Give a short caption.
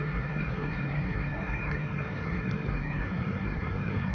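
Steady low mechanical hum.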